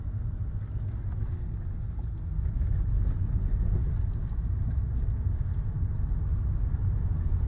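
Steady low road and engine rumble inside a moving car's cabin, getting a little louder about two and a half seconds in.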